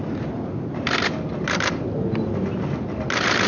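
Press photographers' camera shutters firing in rapid bursts of clicks, three bursts with the longest near the end, over a low room murmur.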